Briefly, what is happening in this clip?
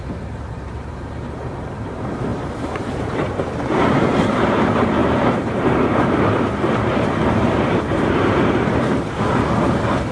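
Fish tug's engine running steadily while the boat breaks through harbour ice.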